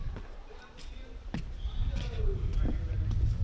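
Steady low rumble of wind buffeting the microphone and rolling motion as the camera travels fast along a paved path, with a couple of sharp knocks in the first two seconds.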